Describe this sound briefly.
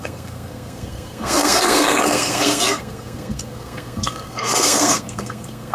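A person slurping wide kalguksu noodles coated in black bean sauce: five long hissing slurps spread through the stretch, with quieter chewing between them.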